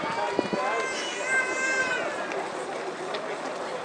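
Footsteps of a large crowd of runners on a wet road, with spectators' voices; about a second in, one voice calls out a long, high held note lasting about a second and a half.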